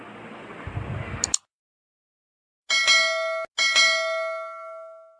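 Two bell dings about a second apart, each a ringing tone with several overtones; the second rings on and fades out. Before them there is faint background noise with a click, then a short stretch of silence.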